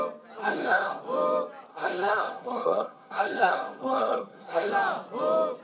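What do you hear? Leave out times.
A group of men chanting zikr in unison.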